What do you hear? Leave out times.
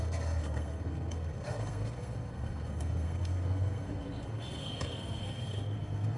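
A metal spoon stirring in a metal pot of masala and tomatoes, scraping and knocking against the pot.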